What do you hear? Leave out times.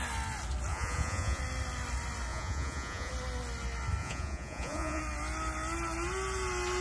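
Electric motor of a small battery-powered Vector XS RC speedboat whining as the boat runs across the water.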